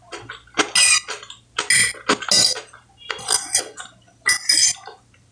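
A metal fork clinking and scraping against a glass plate in a series of about six or seven short strikes, some ringing briefly.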